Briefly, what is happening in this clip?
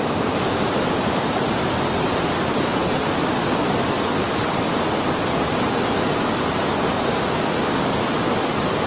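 River water pouring over a low weir: a loud, steady rush of falling water.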